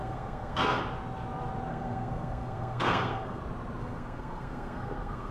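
Two short scraping noises about two seconds apart over a steady hum, with a faint siren wailing and gliding in pitch during the second half.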